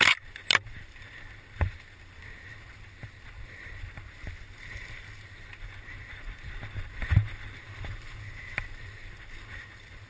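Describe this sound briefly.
A mountain bike riding fast over a rutted dirt trail, heard from a camera on the bike: a steady wind and tyre rumble, with sharp rattling knocks as the bike jolts over bumps.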